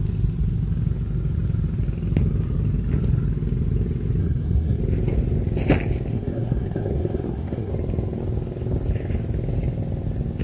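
Wind rumbling on a phone microphone in the open, with a few faint clicks.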